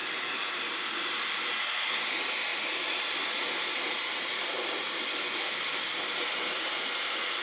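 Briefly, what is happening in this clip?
Blow dryer running steadily, a loud even rush of air, blowing on a wet kitten's fur to dry it after a bath.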